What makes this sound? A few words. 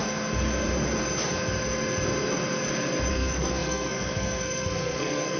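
band saw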